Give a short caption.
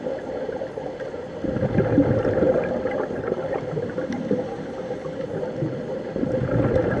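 Scuba divers breathing through their regulators underwater.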